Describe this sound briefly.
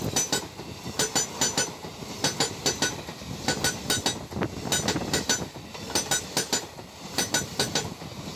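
Indian Railways passenger train passing close by at speed.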